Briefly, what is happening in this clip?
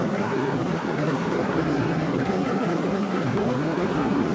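Motorcycle engine running at a steady cruise, a constant drone under a rushing noise of wind on the head-mounted camera's microphone.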